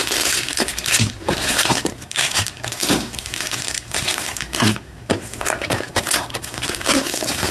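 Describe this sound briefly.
Plastic wrapping of trading card boxes and packs crinkling and tearing as they are opened, with irregular sharp crackles.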